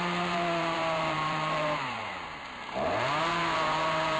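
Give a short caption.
Two-stroke chainsaw cutting into a squared log at high revs, its pitch dropping again and again as the chain loads up in the wood and picking back up between cuts.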